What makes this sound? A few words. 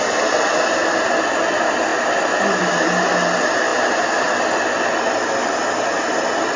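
hair dryer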